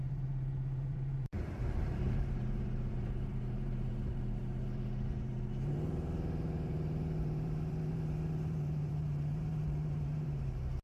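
1973 Ford Torino's engine running at road speed, heard from inside the car: a steady engine drone that steps up in pitch about halfway through and holds there. It cuts off suddenly near the end.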